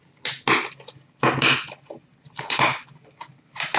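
Trading-card box packaging being handled and torn open, short crinkling, tearing noises in four quick pairs about a second apart.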